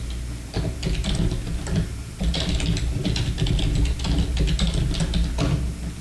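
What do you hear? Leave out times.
Typing on a computer keyboard.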